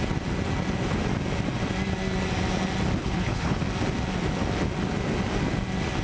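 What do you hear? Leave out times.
Cheerson CX-20 quadcopter's brushless motors and propellers running in flight, heard close up from a camera on the drone.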